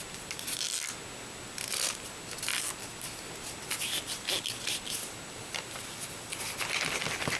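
Paper rustling and rubbing in a series of short, scratchy bursts as hands press and smooth glued paper strips around a rolled-paper tube. The loudest cluster comes near the end.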